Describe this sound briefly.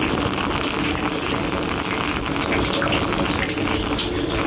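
Dishwasher running, heard from inside the tub: a steady pump motor hum and water spraying and splashing over the racks and dishes.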